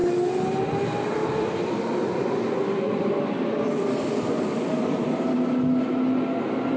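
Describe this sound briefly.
Tokyo Metro 10000 series electric train accelerating: its motor whine climbs steadily in pitch.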